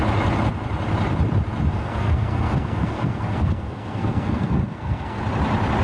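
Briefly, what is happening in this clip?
2000 Volvo front-loader garbage truck's diesel engine running as the hydraulic front forks lower the container from over the cab and the truck moves off. Scattered clanks and knocks come from the arms and container.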